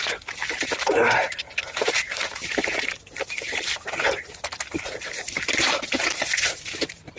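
Hands scrubbing shampoo lather through wet hair, a wet rubbing in uneven strokes, a bit louder around five and a half seconds in.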